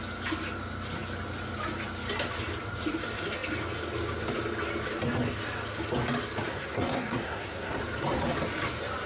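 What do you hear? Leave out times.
Kitchen tap running steadily.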